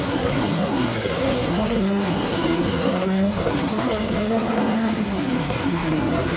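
Ford Escort MkI rally car's engine revving up and down repeatedly as it is driven hard through the gears, heard from inside the cabin. A high whine rises and falls with the revs.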